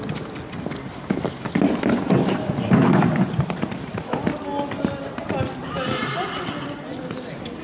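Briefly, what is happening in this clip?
A show-jumping horse cantering on a sand arena, its hoofbeats coming as scattered soft thuds.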